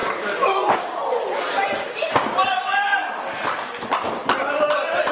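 Indistinct spectators' voices calling out and chattering, broken by a few sharp thuds of feet or bodies on a wrestling ring's canvas, the loudest about one second and about two seconds in.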